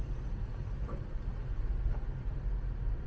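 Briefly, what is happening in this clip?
Car cabin noise while driving slowly on a gravel road.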